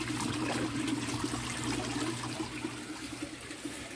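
Water trickling and splashing in a tilapia tank, over a steady low hum from the tank's water system.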